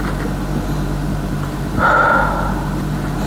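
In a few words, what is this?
sniff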